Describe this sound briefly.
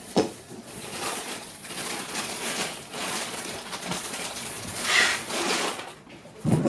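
Faucet parts being handled.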